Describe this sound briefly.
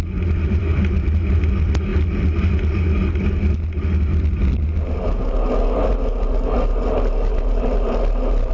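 Wind rushing over the microphone of a handlebar-mounted camera on a road bike at riding speed, a loud steady rumble.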